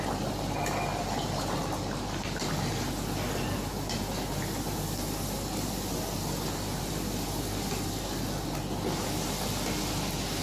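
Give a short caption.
Puri deep-frying in hot oil in a kadhai.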